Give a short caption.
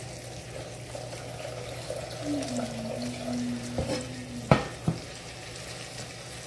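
Panko-breaded chicken cutlets sizzling steadily as they pan-fry in shallow avocado oil in a skillet. A few sharp clicks of metal tongs against the pan are heard along the way.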